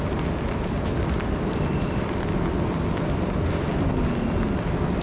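Steady outdoor noise of a rainy street: a low rumble with a hiss of rain.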